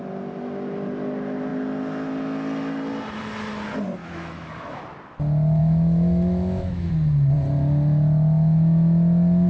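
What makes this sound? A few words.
car engine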